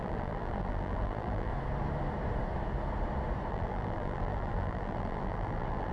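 Steady road noise of a car driving through a road tunnel, heard from inside the cabin: an even low rumble of tyres and engine with no breaks.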